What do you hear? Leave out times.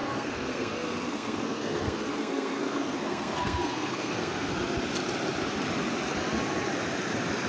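Waterfall pouring into a rocky plunge pool: a steady rush of falling and churning water that grows gradually louder.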